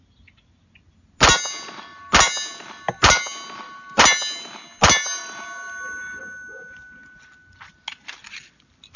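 Five shots from a Ruger SR1911 .45 ACP pistol, about a second apart, each followed by the ringing of an AR500 steel target, which fades out a couple of seconds after the last shot. The handloaded rounds all fire normally.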